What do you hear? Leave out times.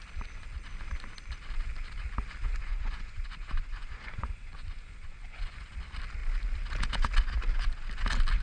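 Mountain bike descending a dirt singletrack at speed: tyres on dirt and leaves, the bike clattering over bumps, and wind rumbling on the microphone.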